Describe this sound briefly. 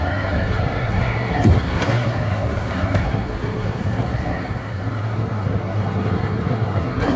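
City trams running through a street junction: a steady rumble of steel wheels on rail with a faint electric whine that rises and falls in pitch.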